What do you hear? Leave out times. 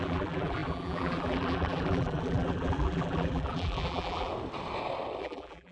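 Traxxas RC truck driving fast on wet asphalt, heard from a camera mounted on the truck: loud rushing tyre and road noise with the motor's whine rising and falling as it speeds up and slows.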